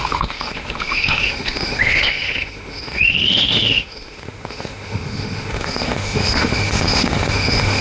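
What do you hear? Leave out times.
Night insect chorus of crickets.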